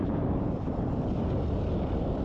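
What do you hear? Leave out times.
Beta enduro motorcycle's engine being ridden hard off-road, its note rising and falling over and over as the throttle is opened and closed.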